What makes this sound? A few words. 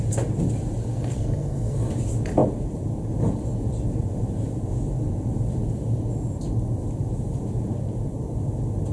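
room noise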